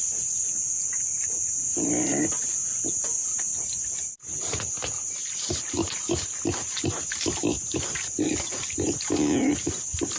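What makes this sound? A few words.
pig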